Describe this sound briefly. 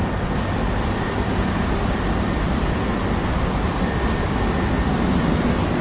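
Mitsubishi J Series escalator running, a steady mechanical hum and hiss.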